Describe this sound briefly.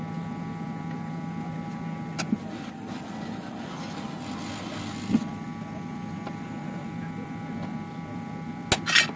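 Hot-air rework gun's blower running with a steady hum during BGA chip reballing work, with a few single light clicks.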